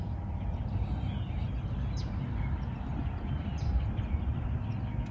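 Low wind rumble on the microphone with a few faint, short bird chirps scattered through it.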